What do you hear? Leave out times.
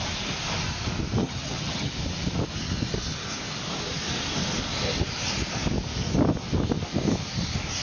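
Steam-hauled train on the move: the locomotive ahead hissing and working, with the wagons clattering over the rails in uneven knocks.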